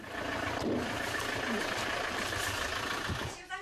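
A vehicle engine running steadily, an ambulance pulling up, with a thin steady whine over it. There is a single knock about a second in, and the engine sound fades just before the end.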